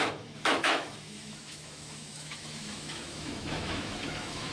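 A 500-pound steel slide-out steak grill pulled out along stainless-steel tracks on a trailer smoker: two loud metal scrapes in the first second, then a steady rolling rumble as it travels out.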